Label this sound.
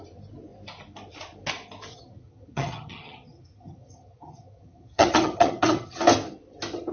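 water pouring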